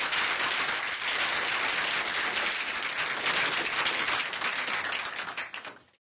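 Audience applauding, a hall full of people clapping steadily; the applause fades and then cuts off abruptly to silence about two-thirds of the way through.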